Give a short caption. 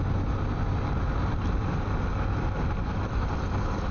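Wind rushing over the microphone of a moving motorcycle, a steady loud rumble with the bike's running and road noise underneath, on a Yamaha Factor 150 single-cylinder motorcycle.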